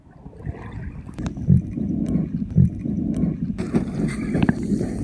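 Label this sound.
underwater water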